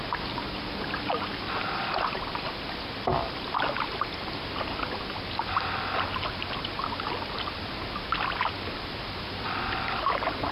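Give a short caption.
Kayak paddling.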